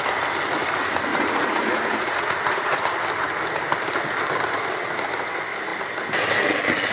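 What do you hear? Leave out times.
Hornby OO-gauge model trains running on track: small electric locomotive motors whirring and wheels clattering over rail joints and points.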